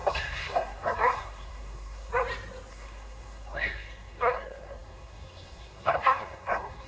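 Dogs barking and yipping in short clusters of sharp calls while they fight an otter in shallow water.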